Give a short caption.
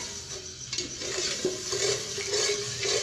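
A spoon stirring and scraping around the bottom of an aluminium pot of sugar melting in hot oil, kept going without a break until the sugar changes colour.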